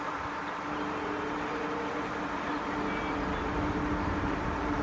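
MEMU electric multiple unit approaching slowly on electrified broad-gauge track: a steady hum over a wash of running noise, growing slightly louder as it comes closer.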